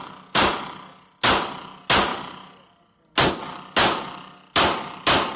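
Pistol shots fired in pairs, eight in all, each ringing out in a long echo off the hard walls of an indoor range.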